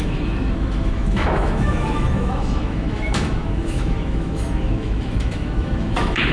spielsalon am abend, spielautomaten und billardtische
soundmap:
social ambiences, topographic field recordings